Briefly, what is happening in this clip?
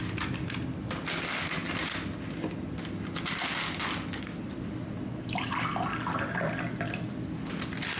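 Parchment paper and a plastic piping bag crinkling and rustling as they are handled, in a series of short bursts with small clicks.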